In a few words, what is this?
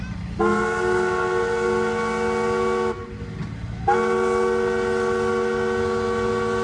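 steam whistle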